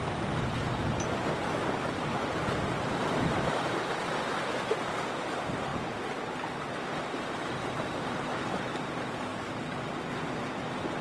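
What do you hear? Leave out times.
Steady, even rushing ambience at the seashore at night, with a faint low hum that fades in and out.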